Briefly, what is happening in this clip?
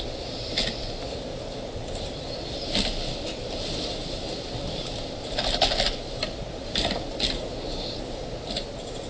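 Computer keyboard typing, short scattered clusters of keystrokes with pauses between them, over a faint steady background hum.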